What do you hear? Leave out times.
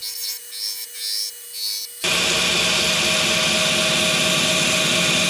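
Belt grinder running with a coarse 40-grit belt as a knife handle is pressed against it and shaped, a steady loud grinding over the motor's hum.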